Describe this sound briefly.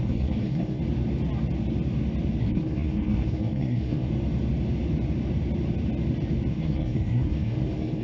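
Cabin noise inside a Boeing 737-800 in flight: a steady low rumble from its CFM56-7B turbofan engines and the airflow.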